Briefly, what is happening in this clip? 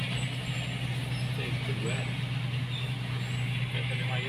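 New Holland 8060 combine harvester's diesel engine running steadily as the machine drives along a road, a loud, even low drone, with motorcycle engines close by.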